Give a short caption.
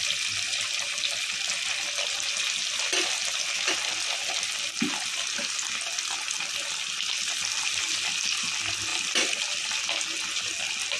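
Coated bread pieces deep-frying in hot oil: a steady sizzle with scattered sharp pops.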